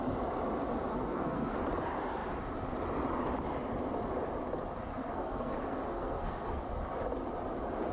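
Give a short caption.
Wind buffeting the microphone and tyre noise from a Juiced Scrambler electric bike ridden at speed.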